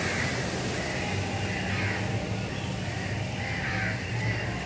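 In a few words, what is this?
bird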